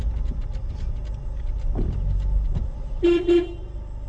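Car horn beeping twice in quick short toots near the end, over the steady low rumble of the car driving slowly on a rough road.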